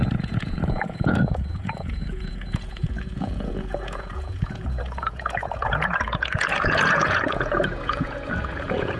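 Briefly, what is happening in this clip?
Underwater sound picked up by a diving camera: water swishing and gurgling around the housing as the spearfisher swims up toward the surface, with uneven swells and small clicks.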